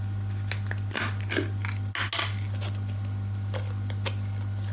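Plastic screw cap twisted off a gummy-supplement jar: a scattering of short clicks and knocks, busiest a second or two in, over a steady low hum.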